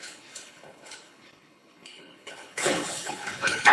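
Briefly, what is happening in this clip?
A knife clinking and scraping against a metal muffin tin as baked tartlets are pried out onto a plate.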